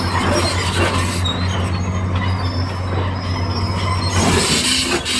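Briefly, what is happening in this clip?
Bulldozer working: its diesel engine runs steadily under high, thin metallic squeals from the steel crawler tracks.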